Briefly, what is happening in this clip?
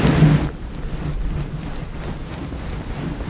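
Wind buffeting the microphone.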